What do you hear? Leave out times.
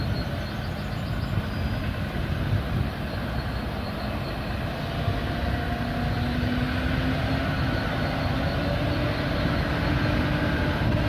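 Small narrow-gauge diesel locomotive running and hauling a train of steel peat wagons on a field railway, growing steadily louder as it approaches.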